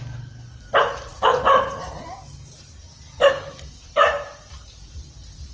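Dogs barking: a quick run of three short barks about a second in, then two single sharp barks a couple of seconds later.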